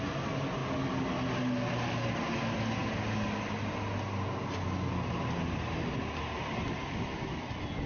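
Series 1 Waratah electric train creeping into the platform. Its traction motors give a slowly falling whine over a steady electric hum as it brakes to a stop, and a sudden hiss starts just before the end.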